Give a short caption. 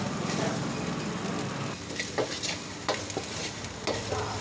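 Chicken noodles with shredded cabbage and vegetables sizzling as they are stir-fried in a wok over an open flame.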